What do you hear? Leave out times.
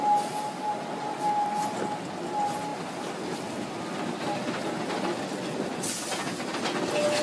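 Heavy-haul truck and loaded trailer running over rough ground.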